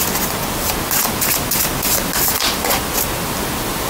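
A deck of tarot cards being shuffled and split by hand, heard as faint, scattered flicks and soft slides of card edges.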